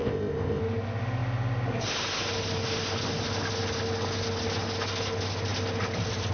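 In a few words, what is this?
skid steer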